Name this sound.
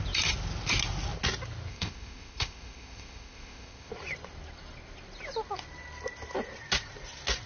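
hoe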